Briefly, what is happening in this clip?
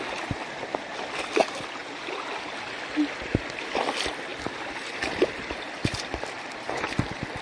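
Shallow creek running over layered rock ledges: a steady rush and gurgle of water, with a few brief sharp knocks.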